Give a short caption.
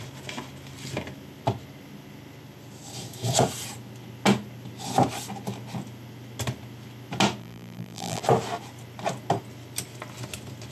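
Chef's knife cutting through lemons and knocking down onto a plastic cutting board, in irregular single chops with gaps between them, some with a short scraping sound.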